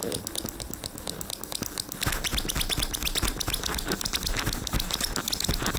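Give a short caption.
Quick, rhythmic scratchy rubbing strokes of a dog's canine tooth being hand-polished against an abrasive pad.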